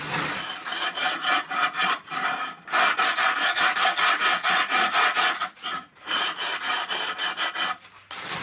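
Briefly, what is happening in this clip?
A hand-held grinding stone scrubbed back and forth over a ceramic kiln shelf, scraping the fired-on crust off in repeated strokes.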